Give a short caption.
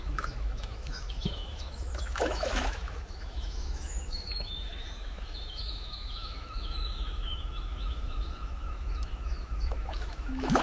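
A hooked mirror carp splashing at the surface while being played in close to the bank: a few short splashes.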